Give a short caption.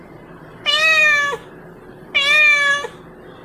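A cat meowing over and over.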